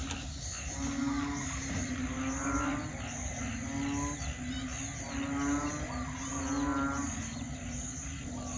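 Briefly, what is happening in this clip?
A chorus of frogs calling.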